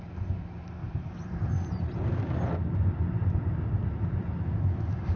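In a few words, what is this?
car interior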